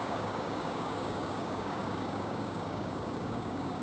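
Steady roar of breaking surf, with a low drone of fishing-boat engines under it.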